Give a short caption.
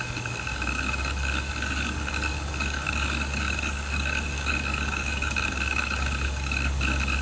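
iBook G4 laptop's disk drives running as it boots into the Mac OS X Tiger installer.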